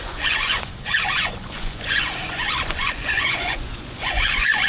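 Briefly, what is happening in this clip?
Fishing reel cranked in short, uneven spurts.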